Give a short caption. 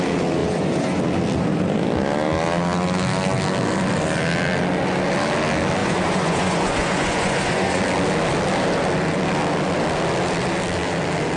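Racing motorcycle engines running hard on the circuit, a steady mass of engine noise.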